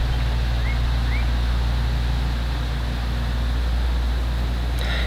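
A steady low hum with an even background haze, and two faint short rising chirps about a second in.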